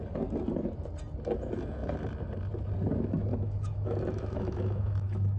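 Manual caulking gun being squeezed repeatedly to lay a zigzag bead of construction adhesive, with short clicks and creaks from the trigger and plunger rod. The sharpest come about half a second in and just past the middle. A steady low hum runs underneath.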